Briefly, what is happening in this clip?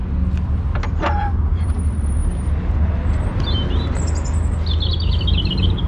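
Small birds chirping.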